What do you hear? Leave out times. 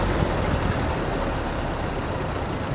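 Off-road 4x4 driving slowly over a rocky dirt track, heard from inside the cabin: steady engine running with the rumble of the tyres and body over the rough ground.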